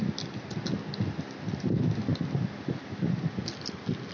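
Hands working open a taped cardboard parcel box: irregular scraping and knocks on the cardboard with rustling of the plastic tape, and a few sharp clicks.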